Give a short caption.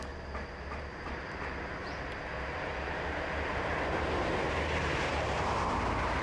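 Meitetsu Mo510 and Mo750 electric railcars running coupled as they approach on the track.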